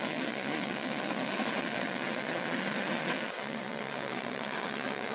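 Truck engine running in the cab, a rough, steady drone; about three and a half seconds in it cuts sharply to a quieter, steadier engine hum.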